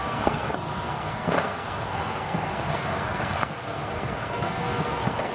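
Distant fireworks going off with a few sharp bangs, the loudest about one and a half seconds in, over a steady outdoor city din.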